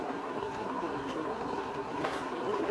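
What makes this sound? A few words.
electric drill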